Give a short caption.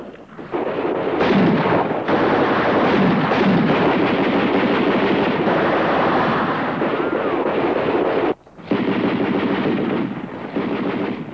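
Heavy automatic gunfire in long, sustained bursts.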